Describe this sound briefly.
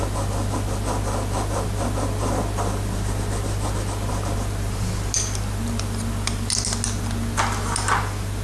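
A dark pencil scratching rapidly across paper in quick shading strokes.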